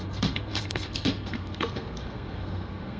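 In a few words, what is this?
clicks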